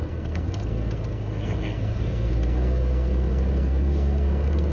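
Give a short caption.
A vehicle's engine and tyre drone heard from inside the cabin while driving slowly over a rough dirt trail.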